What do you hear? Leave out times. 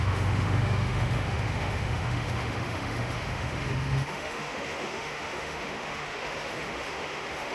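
Steady rushing of a small creek's flowing water.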